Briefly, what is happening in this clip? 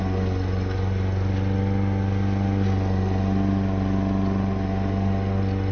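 Gasoline walk-behind push mower running steadily while cutting grass.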